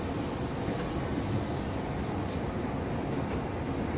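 Hankyu 7000 series electric train heard from inside the car, running with a steady low rumble.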